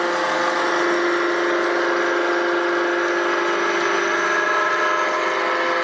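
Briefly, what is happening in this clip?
Hydraulic power unit of a horizontal bagging baler running.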